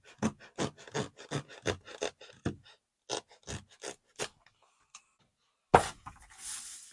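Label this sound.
canvas handling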